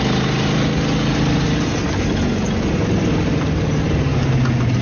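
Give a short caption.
A 1974 Jeep's engine running, heard from inside the cab.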